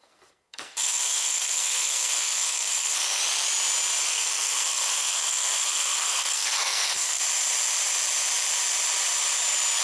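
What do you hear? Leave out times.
Skil circular saw running and cutting through hardwood pallet boards: a loud, steady motor whine over the noise of the blade in the wood, its pitch sagging a few times as the blade takes load.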